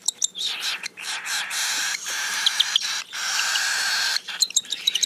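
Cockatiel chicks giving raspy, hissing food-begging calls in repeated stretches, with a few short high chirps a little over two seconds in.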